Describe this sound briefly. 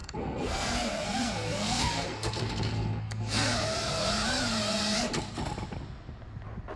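FPV quadcopter's brushless motors and propellers whining, the pitch rising and falling as the throttle is worked.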